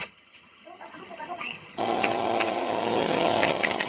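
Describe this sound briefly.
Pneumatic upholstery staple gun firing staples through fabric into a wooden sofa frame.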